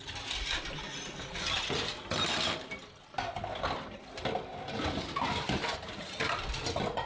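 Dishes and cutlery clinking and clattering in a sink as they are washed by hand.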